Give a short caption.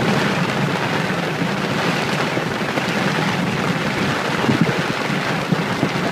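Steady rain falling on the deck of a small sailboat and on the water around it.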